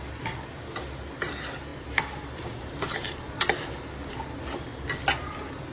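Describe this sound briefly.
Spatula stirring cubed potatoes in a non-stick pan: irregular clicks and scrapes of the utensil against the pan over a light steady sizzle.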